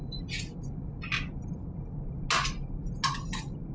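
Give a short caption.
Metal kitchen tongs clicking and clinking against a metal sheet pan as roasted squash halves are turned over.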